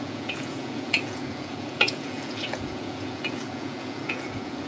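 A wooden spatula stirring pork ribs in a thick sweet and sour sauce in a hot wok, with a steady sizzle and a few sharp clicks of the spatula against the pan, the loudest about two seconds in.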